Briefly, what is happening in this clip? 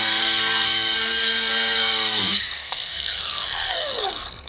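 Angle grinder with a cut-off wheel slicing through a steel garage door torsion spring: a loud, steady motor whine with a hiss of metal cutting.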